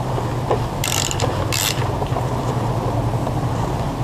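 Socket ratchet clicking in a few short bursts as the oil drain plug is tightened back into the outboard's lower unit.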